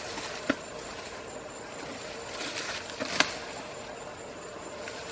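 Grass rustling as an Asian elephant feeds, with two sharp snaps of stems breaking, about half a second in and again a little past the middle.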